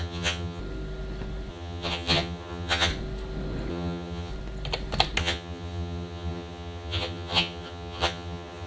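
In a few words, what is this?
keyboard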